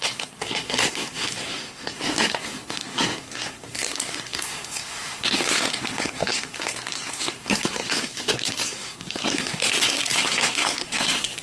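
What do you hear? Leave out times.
A plastic shipping bag being torn open and crumpled by hand.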